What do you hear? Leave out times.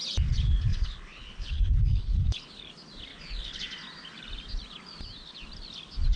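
Birds singing, a steady run of quick high chirps and warbles.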